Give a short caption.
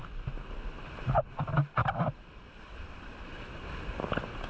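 Sea surf and churning water, with wind buffeting the microphone as a steady low rumble.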